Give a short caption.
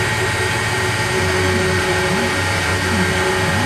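Grizzly G0704 benchtop mill converted to CNC.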